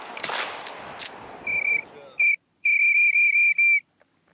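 A shotgun shot just after the start, then a loud whistle at one steady high pitch, blown in short blasts and ending in a warbling trill of about six pulses a second.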